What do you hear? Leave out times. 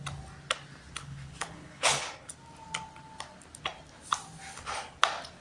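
Sticky meatball batter being stirred by hand in a plastic bowl: irregular wet clicks and smacks, with short squelching swishes as the dough is worked.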